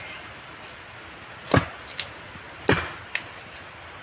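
Two chopping strokes of a large knife blade into wood, about a second apart. Each is followed by a fainter knock.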